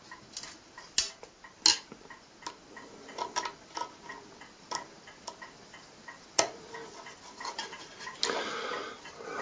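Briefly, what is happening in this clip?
Screwdriver working small crosshead screws out of the steel front bar of an Addo Multo mechanical calculator: scattered sharp metal clicks and clinks with light scraping in between.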